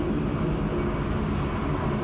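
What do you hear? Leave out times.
Airbus A220 jet airliner's turbofan engines running steadily at low taxi power.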